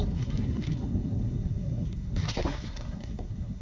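Wind noise on the microphone, with small splashes and one louder splash about two and a half seconds in, from water churned at the surface around a topwater frog lure.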